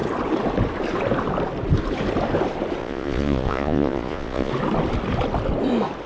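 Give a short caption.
Kayak paddle strokes splashing in fast creek water, with the current rushing along the hull as the kayak is paddled hard upstream through a shallow riffle; many irregular splashes and knocks.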